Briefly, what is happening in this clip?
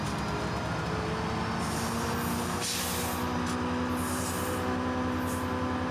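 New Jersey Transit diesel locomotive and multilevel passenger train running by: a steady diesel engine drone with rail rumble.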